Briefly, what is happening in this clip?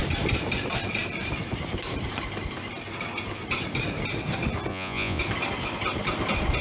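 A wire whisk stirring thickening cornmeal polenta in a stainless steel saucepan, clicking and scraping against the metal pan many times, over a steady hiss.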